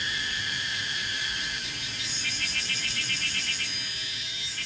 Lane 水上, Puli Township - Cicadas sound
Hot weather, Cicadas sound
Zoom H2n MS+XY